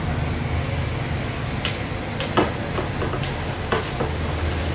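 A few faint, light clicks and taps as a soldering iron and a small brass part are handled at a tabletop, over a steady low hum.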